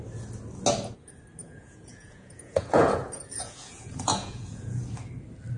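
Sharp clinks and knocks of steel bowls and glass bangles, about one a second with the loudest about three seconds in, as wheat flour and banana-jaggery puree are mixed by hand in a steel bowl.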